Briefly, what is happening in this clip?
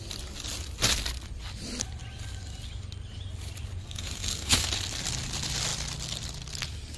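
Thin plastic bag rustling and crinkling as it is handled, in two spells.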